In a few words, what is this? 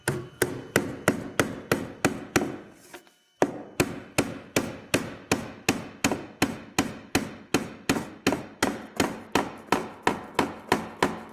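hammer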